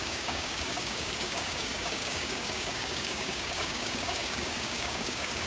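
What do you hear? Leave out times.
Steady heavy rain falling on forest foliage, an even hiss with scattered individual drops ticking close by.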